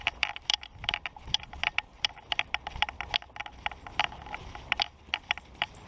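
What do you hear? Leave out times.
Brisk footsteps crunching over dry, matted grass, with many quick crackles from the grass and the handler's clothing rubbing near the microphone, over a low rumble of wind on the microphone.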